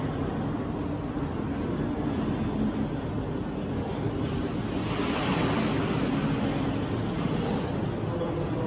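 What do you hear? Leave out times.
Recorded ocean surf playing in a seashore diorama: a steady wash of waves.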